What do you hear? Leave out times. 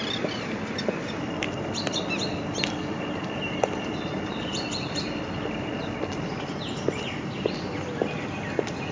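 Birds chirping over a steady background hum, with scattered sharp clicks.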